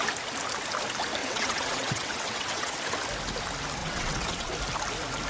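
Small brook running and splashing over stones in a narrow channel, a steady babble. About three seconds in, a low rumble joins it.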